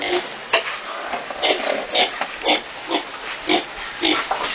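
Footsteps at a walking pace, a short scuffing step about every half second.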